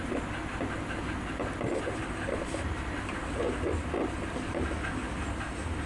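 Light, irregular clicks and rustling of hands working a crochet hook and pushing cotton stuffing into a crocheted tube.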